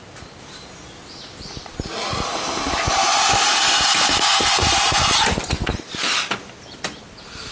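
Two-week-old turkey vulture chick hissing: one long hiss of about three seconds that swells louder, then a few short hisses, over scattered light knocks.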